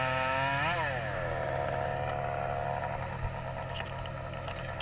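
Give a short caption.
Chainsaw revving up and down over and over.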